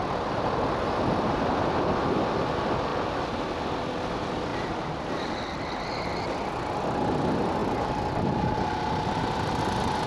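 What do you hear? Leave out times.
Go-kart engine running at speed, heard from the kart itself over dense wind and road noise. The engine pitch shifts up and down a little as the kart goes through the corners.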